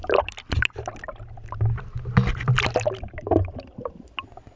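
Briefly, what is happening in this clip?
Water sloshing and gurgling around the camera as it goes from the surface to under water: irregular splashy bursts over a low rumble.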